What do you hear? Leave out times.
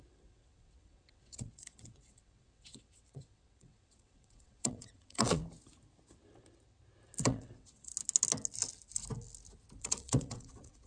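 Hand-tool work on electrical wiring.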